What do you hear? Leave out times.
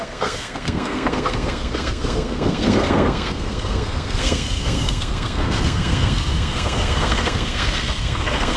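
Mountain bike descending a rough dirt and gravel trail at speed: continuous tyre noise over loose stones and dirt, the bike rattling over the bumps, and wind rumbling on the microphone.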